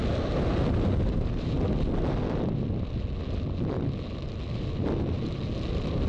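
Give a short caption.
Wind rushing over the microphone of a hang glider's onboard camera in gliding flight.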